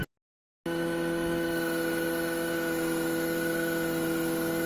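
Hydraulic pump driven from an electric truck's power take-off, running under test while its oil flow is measured, giving a steady whine made of several fixed tones. The sound drops out completely for about half a second near the start.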